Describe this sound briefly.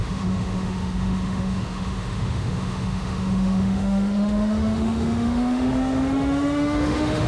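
BMW S1000RR inline-four engine heard onboard at speed with wind rush.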